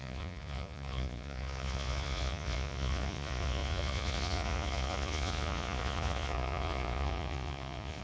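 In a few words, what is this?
diesel engine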